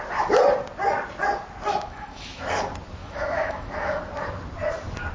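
Dog barking repeatedly, loudest about half a second in, then quieter barks following steadily.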